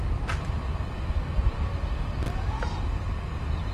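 Wind buffeting an outdoor microphone as a steady low rumble, with two faint clicks.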